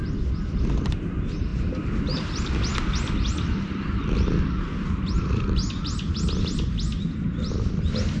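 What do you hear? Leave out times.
Cat purring steadily as it is stroked, a sign that it is content, with birds calling now and then in the background.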